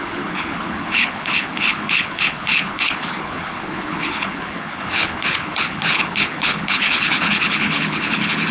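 Felt-tip marker writing on a wooden popsicle stick, faint: a run of short taps about four a second as dots are made, then quicker, steadier scratchy strokes as lines are drawn.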